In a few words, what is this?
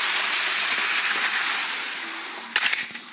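rain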